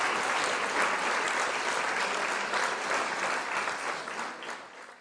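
Audience applauding, many hands clapping together, fading away and then cutting off abruptly near the end.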